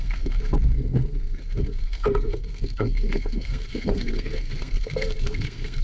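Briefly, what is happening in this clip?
Water gurgling and sloshing close to a spearfisher's waterproof camera while diving, with scattered knocks.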